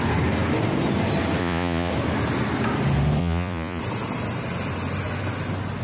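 Road traffic noise on a busy city street, heard from a moving bicycle among the cars: a steady rumble of car engines and tyres, with a louder low hum about three seconds in.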